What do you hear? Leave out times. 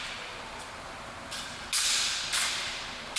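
Spear and broadsword striking each other in a two-man weapons set: about ten sharp clacks at irregular intervals, several in quick pairs, each with a brief ringing tail.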